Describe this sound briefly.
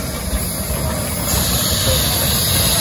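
Steam locomotive T251 running slowly past at close range.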